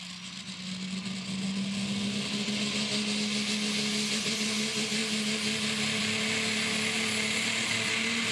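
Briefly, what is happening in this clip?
Super stock diesel pickup at full throttle, pulling a sled.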